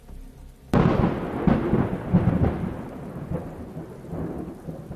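A sudden crack of thunder about half a second in, rumbling and slowly fading over the following seconds.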